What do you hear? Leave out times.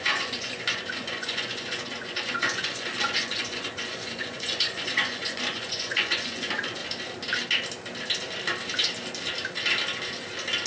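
Breaded oysters deep-frying in lard: a steady sizzle with many small pops and crackles, a few louder pops standing out.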